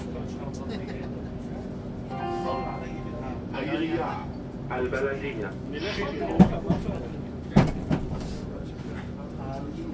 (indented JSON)
{
  "title": "Near Damascus Gate, Jerusalem - Jerusalem Light Rail near Damascus Gate",
  "date": "2015-03-25 12:00:00",
  "description": "Uploaded by Josef Sprinzak",
  "latitude": "31.78",
  "longitude": "35.23",
  "altitude": "765",
  "timezone": "Asia/Hebron"
}